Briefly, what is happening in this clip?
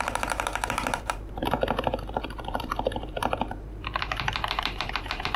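Fast typing on an RK61 60% mechanical keyboard fitted with tape, PE foam and case foam mods.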